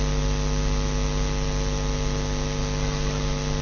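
Steady electrical mains hum with a faint hiss, the kind a microphone and PA system pick up, filling a pause in the speech.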